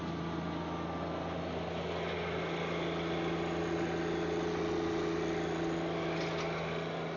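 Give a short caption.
John Deere compact tractor engine running steadily at working speed while pulling a 3-point dethatcher over a lawn.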